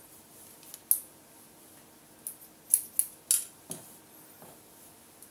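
Haircutting scissors snipping through long hair: about half a dozen short, crisp cuts, bunched between a half and three and a half seconds in.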